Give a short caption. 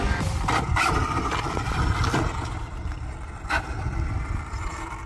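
Electric RC car (Arrma Infraction V2) running on asphalt: its motor and tyre noise fade as it slows. A few sharp ticks are scattered through.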